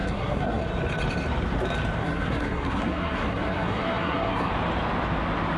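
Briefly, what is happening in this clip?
Double-deck electric tram running on street track, its steel wheels rumbling and clicking over the rails.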